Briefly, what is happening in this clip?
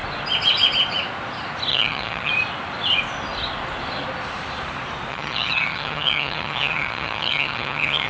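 A small bird chirping over and over in short runs of two to four high notes, over a steady outdoor background hiss.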